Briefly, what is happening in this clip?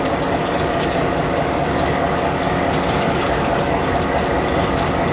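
Union Pacific freight train led by a GE C40-8 diesel locomotive passing slowly, its engines droning steadily.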